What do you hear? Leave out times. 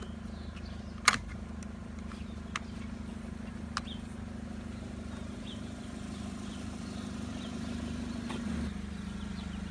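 Car engine running steadily, a constant low drone.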